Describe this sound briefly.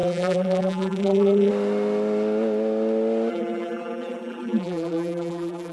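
Peugeot 106 Rally's four-cylinder engine driven hard up a hill-climb course, its pitch climbing under full throttle and dropping sharply at each gear change or lift for a corner.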